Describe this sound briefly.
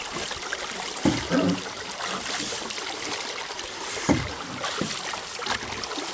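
Canoe paddle strokes.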